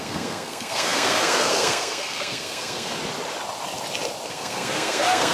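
Sea surf washing onto a pebble beach, swelling about half a second in and again near the end.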